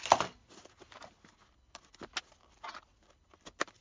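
Handling of packaging and small parts: a short rustle of plastic or paper about a third of a second in, then scattered light clicks and taps as pieces are picked up and set down.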